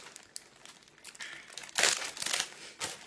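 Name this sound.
plastic packaging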